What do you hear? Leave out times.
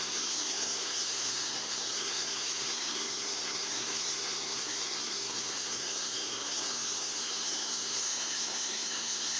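Electric groundnut shelling machine running steadily: a constant low motor and blower hum under a dense, even rattle of peanuts and shells passing through the sheller.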